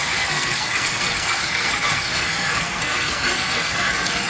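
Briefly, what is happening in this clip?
Battery-powered TrackMaster Duck toy train engine running along plastic track: a steady whir of its small motor and gears.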